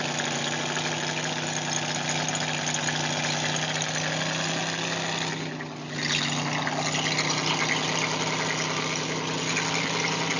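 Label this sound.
race car engine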